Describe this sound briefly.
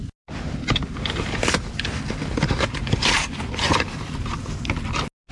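A paper food box being torn open and a foil pouch pulled out and handled: irregular crinkling and rustling of paperboard and foil.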